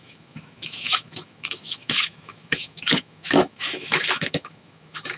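Paper and cardstock pieces being handled and slid on a paper-covered craft table: irregular soft rustles and crinkles, with one louder rustle about three and a half seconds in.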